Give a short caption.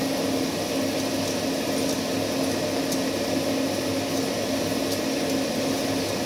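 Steady whir and hum of a kitchen range hood fan running over a pot cooking on the gas stove, with a faint scrape or two of a silicone spatula stirring the pot.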